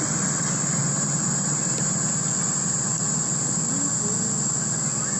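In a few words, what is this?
insects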